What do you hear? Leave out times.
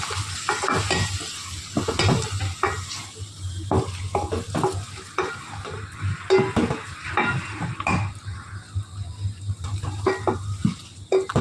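A wooden spoon stirring stuffed brinjals and tomatoes frying in oil in a metal pot, with frequent knocks and scrapes of the spoon against the pot.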